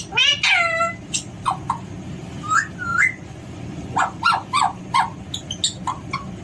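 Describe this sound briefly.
Alexandrine parakeet whistling and calling in short notes, some rising, some falling.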